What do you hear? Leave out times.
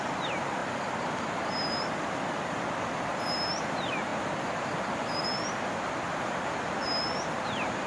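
Steady rush of a shallow river running over rocks.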